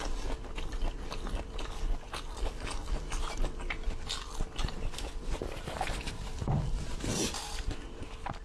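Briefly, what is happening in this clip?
Close-miked chewing and biting of guozi bing, rolled flatbreads with a shredded filling: a run of irregular crunchy clicks, a few of them sharper and louder, over a faint steady hum.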